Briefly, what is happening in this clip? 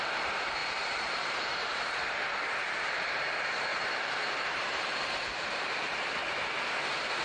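Jet airliner engines running at idle: a steady rushing noise with a thin high whine.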